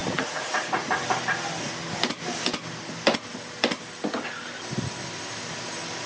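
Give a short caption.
Gravity-feed air spray gun hissing as it sprays finish onto wood, with scattered clicks.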